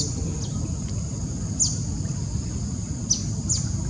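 A steady high-pitched insect chorus, broken every second or two by short, sharp falling calls, over a low rumble.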